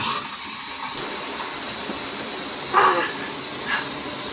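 Bathtub faucet turned on: water starts suddenly and runs steadily from the tub spout. There is a brief louder sound about three seconds in.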